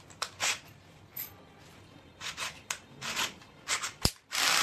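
A drill bit being changed in an IKEA cordless drill's chuck by hand: scattered rubbing and rattling as the metal bit and chuck are handled, with a sharp click about four seconds in and a short rasp just after. The drill's motor does not run.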